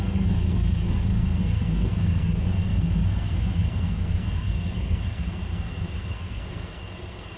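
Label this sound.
drone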